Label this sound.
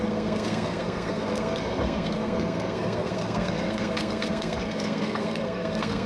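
wood-processing machine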